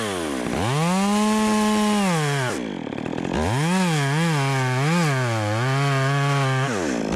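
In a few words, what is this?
chainsaw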